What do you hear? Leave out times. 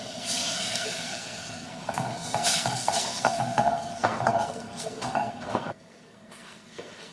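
A silicone spatula clicks and knocks on a stainless-steel saucepan of heating pandan juice.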